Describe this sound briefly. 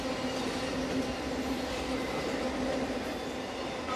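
A long string of Amtrak auto carrier cars rolling past: a steady rumble of steel wheels on rail with a constant ringing hum and some clickety-clack over the joints.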